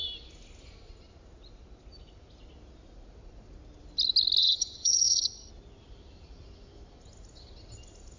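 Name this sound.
bird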